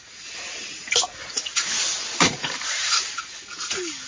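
Sharp clicks and taps from handling small fishing tackle, two of them loud, about a second in and again about two and a half seconds in, over a faint hiss; a short falling murmur of a voice near the end.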